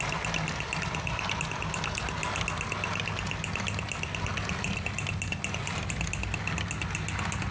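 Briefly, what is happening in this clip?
Small electric model locomotive and its wagons running steadily round a circle of track: a faint motor-and-gear whir with a fast, even clicking.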